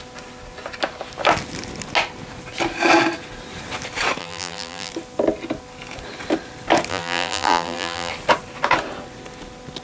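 Scattered light wooden taps and clicks, with a short squishy scrape about two and a half seconds in, as thin oak spline strips are set and pressed by hand into an epoxy-lined slot in a chair rocker.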